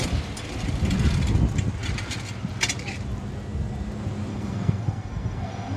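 Holden Commodore ute engine running as the car rolls slowly past, a steady low drone. A few sharp clicks sound over the first three seconds.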